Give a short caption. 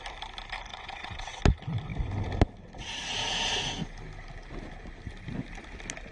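Scuba diver breathing through a regulator, heard through an underwater camera housing.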